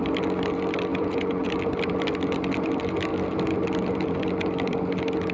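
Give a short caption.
Motorcycle engine running steadily at cruising speed, its drone holding an even pitch, mixed with heavy rain and wind noise rushing and crackling on the microphone.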